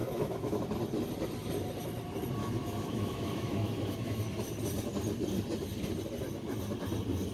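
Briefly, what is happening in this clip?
A Class 442 (Bombardier Talent 2) electric multiple unit running past close by: loud rolling noise of steel wheels on the rails, with a faint whine.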